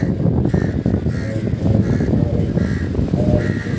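Crows cawing over and over, short calls following each other every half second or so, over a loud steady low background noise.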